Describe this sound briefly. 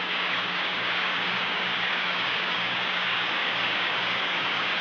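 Steady radio static hiss on an open air-to-ground communications loop, with a low hum underneath.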